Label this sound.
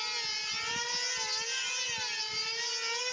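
model airplane engine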